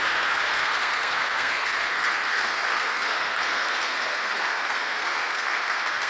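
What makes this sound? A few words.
applause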